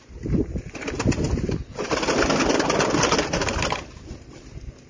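Domestic tumbler pigeons cooing in a loft, with a louder hiss-like burst of noise from about two to four seconds in.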